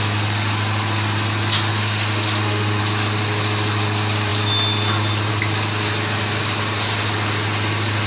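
Semi-automatic detergent granule filling machine running: a steady electric hum with a constant rushing noise, and a few faint clicks.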